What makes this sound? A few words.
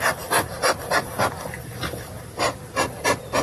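bee smoker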